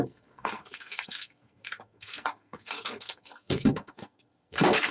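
A cardboard trading-card box being torn and pried open by hand, in irregular rips and scrapes, with a louder rustle of a foil card pack being pulled out and handled near the end.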